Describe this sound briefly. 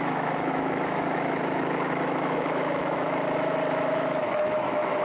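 Small gas engine of a motorized bicycle running steadily while riding, a constant hum with a higher whine that wavers slightly in pitch.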